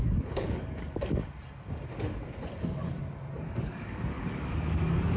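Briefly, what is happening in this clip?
Mack LR garbage truck with a Curotto Can working a curbside stop.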